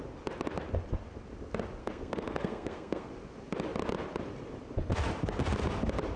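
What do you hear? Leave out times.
Aerial fireworks display: shells bursting with deep booms and a dense, continuous crackle of crackling stars.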